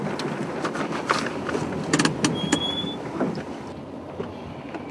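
A car pulling over and stopping, heard from inside: steady engine and road rumble with a run of sharp clicks and clunks, loudest about two seconds in, and a short high beep just before three seconds. About four seconds in it gives way to a quieter outdoor hush.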